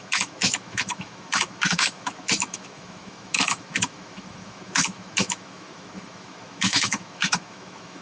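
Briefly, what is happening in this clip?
Typing on a computer keyboard: keystrokes in irregular bursts with short pauses between them.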